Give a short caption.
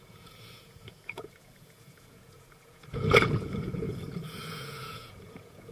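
Bubbles from a scuba regulator's exhaust as the diver breathes out underwater.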